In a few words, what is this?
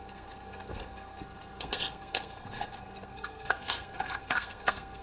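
utensil on pot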